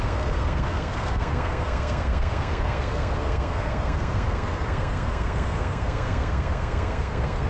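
Creek water running steadily over a riffle, with a low wind rumble on the microphone.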